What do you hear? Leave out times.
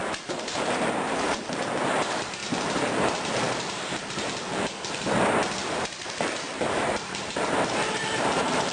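Several paintball markers firing rapid, overlapping strings of shots in an indoor hall, making a dense, continuous crackle of pops with short surges.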